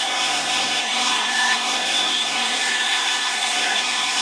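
Swiffer Sweeper Vac's small battery-powered vacuum motor running, a steady, loud whine over a hiss of suction.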